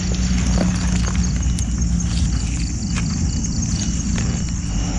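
Footsteps and hand-handling noises on wet, muddy ground: scattered soft clicks and squelches. Night insects trill steadily in the background.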